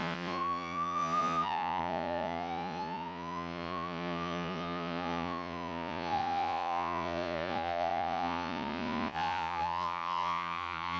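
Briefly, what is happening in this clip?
Police car sirens wailing, several overlapping, each rising and falling in pitch, over the running engines of cars in a chase.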